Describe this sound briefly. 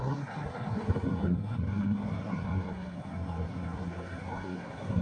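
Caterpillar D6R XL bulldozer's diesel engine running steadily.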